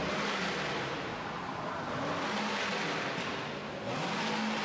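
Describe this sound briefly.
Several racing cars passing one after another on a circuit.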